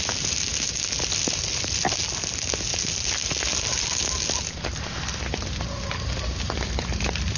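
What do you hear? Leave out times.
Burger patty frying in an oiled grill pan on a gas camping stove: a steady hissing sizzle scattered with small crackles and pops.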